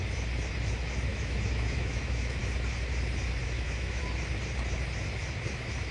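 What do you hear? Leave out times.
Crickets and other night insects chirping steadily as a rapid, high, pulsing trill.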